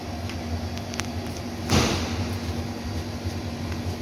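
A small cardboard box being handled and opened, with a few light clicks and one loud knock about halfway through, over a steady low hum.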